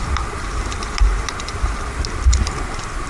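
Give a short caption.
Underwater sound through a submerged camera: a constant scatter of faint sharp clicks and crackles over a steady hiss.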